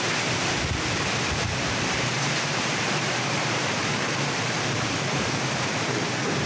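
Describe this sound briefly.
Typhoon wind rushing through the trees as a steady, loud noise.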